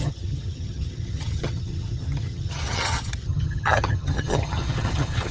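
Handling of metal camping cookware: scrapes and knocks of a pot and its lid, loudest about three and a half seconds in, over a steady low rumble.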